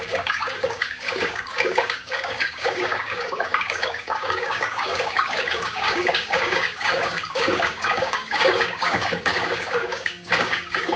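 Water splashing and sloshing in a bathtub as a cat paws and slaps at the surface, a dense run of small, irregular splashes.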